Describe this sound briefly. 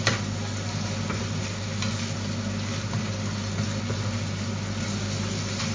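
Shrimp sizzling steadily in a frying pan, with an occasional click of the spatula as they are turned.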